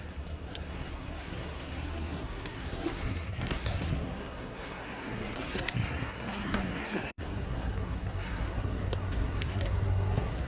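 Mountain bike ridden over paving stones and asphalt: steady tyre rumble and wind noise on the microphone, with occasional short clicks and rattles. The sound drops out briefly about seven seconds in.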